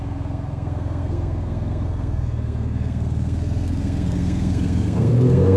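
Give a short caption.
Sports car engine running steadily at close range.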